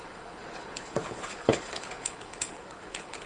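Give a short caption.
Nuts being hand-tightened onto the threaded rods of a 3D-printed blaster attachment: light ticks and clicks of metal and plastic.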